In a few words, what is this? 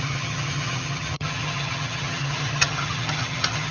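hum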